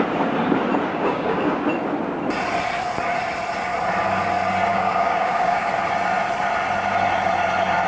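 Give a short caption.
LNER A4 Pacific steam locomotive 60009, a three-cylinder 4-6-2, running past with its coaches: a steady train sound on the rails.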